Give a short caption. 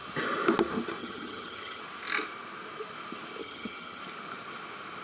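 Sound picked up by a camera held underwater: a steady hiss.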